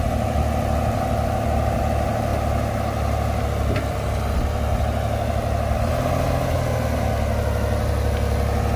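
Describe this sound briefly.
Heavy diesel earthmoving machinery running steadily with a low drone.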